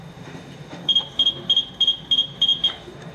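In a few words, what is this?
meter alarm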